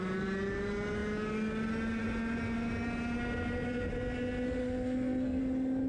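125cc two-stroke TAG kart engine at full throttle, heard onboard, its pitch climbing steadily as it pulls down the straight and falling away right at the end as it comes off the throttle.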